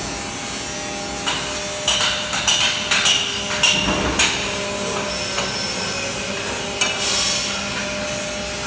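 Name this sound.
hammer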